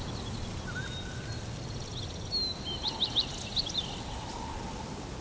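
Outdoor ambience: small birds chirping, with a quick burst of several short high chirps about two and a half to three and a half seconds in, over a low steady rumble.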